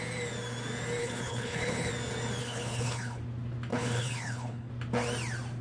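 Nutrimill Artiste stand mixer kneading stiff bread dough with its dough hook: the motor runs steadily with a slightly wavering whine. A little over two and a half seconds in it stops, and then gives three short whines that rise and fall.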